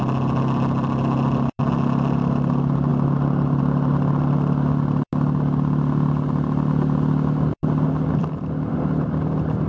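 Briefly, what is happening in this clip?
Motorcycle engine running steadily at cruising speed, heard from the onboard camera with wind and road noise.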